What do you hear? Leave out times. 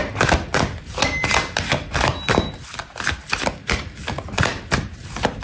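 A tarot deck being shuffled by hand.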